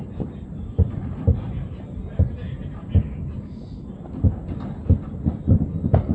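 Fireworks banging and popping at a distance, irregular sharp thumps that come more thickly in the second half, with faint voices in the background.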